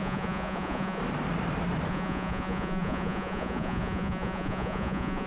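Steady low rumble and hiss of outdoor background noise on a helmet-mounted camera's microphone, with a low hum running through it.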